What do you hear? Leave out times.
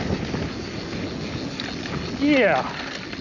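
Mountain bike riding fast down a dirt trail: continuous tyre and drivetrain noise with frequent knocks and rattles over bumps.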